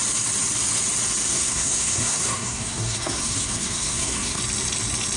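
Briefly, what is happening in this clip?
Hot water running steadily from a kitchen tap, left on to get really hot, splashing into the sink.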